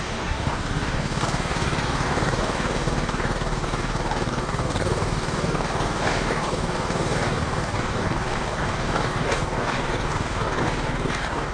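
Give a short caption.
Small motor scooter engine running steadily while riding along a street, with road and wind noise on the microphone.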